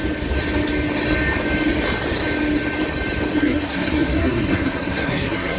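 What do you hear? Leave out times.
Freight train cars (open-top gondolas and centerbeam lumber flatcars) rolling steadily past: continuous rumble and clatter of steel wheels on rail. A steady high tone runs through it.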